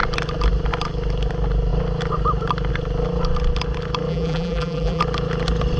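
Kawasaki Fury 125 single-cylinder motorcycle engine running steadily while riding, with scattered sharp ticks and rattles over it.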